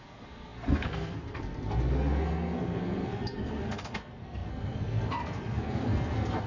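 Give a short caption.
Electric streetcars on rails.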